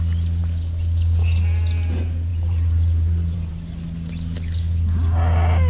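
Livestock bleating twice, a short call about one and a half seconds in and a longer wavering one later. Under it runs a steady low hum, with short high chirps throughout.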